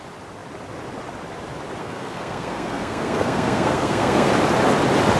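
Ocean surf washing: a steady rushing noise that swells louder through the second half.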